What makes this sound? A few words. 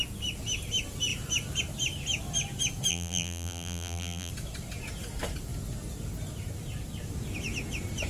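bird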